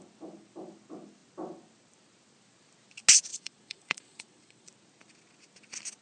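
Bengal cat chewing cat grass: five soft, rhythmic chews in the first two seconds, then sharp crisp crunches and clicks, the loudest about three seconds in, and a few more near the end.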